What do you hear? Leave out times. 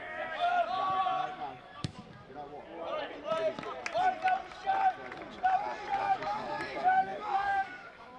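A short referee's whistle.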